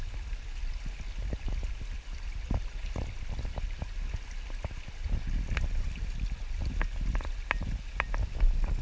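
Shallow stream running around the wader's legs and the wading rod, with a steady low rumble and scattered small clicks and knocks, more of them in the second half.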